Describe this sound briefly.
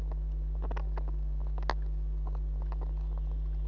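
Bicycle ride heard from a handlebar-mounted action camera.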